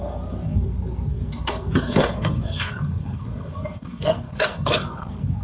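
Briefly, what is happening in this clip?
A gearbox drain bolt being worked loose by hand with light metallic clicks and a few knocks, as gear oil starts running out of the drain hole into a catch pan. A steady low hum runs underneath.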